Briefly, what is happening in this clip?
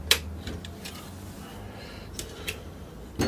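Clicks and clinks from the metal and plastic parts of a copier fuser unit being handled.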